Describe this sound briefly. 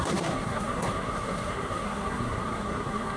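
Steady low background hum of a small room.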